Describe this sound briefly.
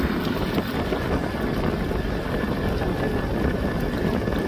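Jet ski engine running under way over the water, with rushing wind and water noise.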